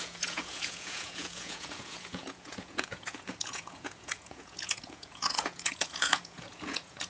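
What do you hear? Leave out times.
Two people chewing and crunching crispy pata, a deep-fried pork knuckle eaten by hand: a dense run of crisp crackles and mouth clicks, over a steady low hum.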